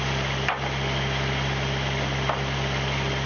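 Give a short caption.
Wood-Mizer portable band sawmill running steadily with a low engine hum.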